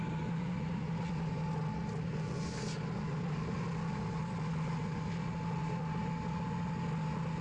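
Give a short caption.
Electric air blower forcing air into a furnace fire: a loud, steady drone with a thin high whine over it, and a few faint clicks.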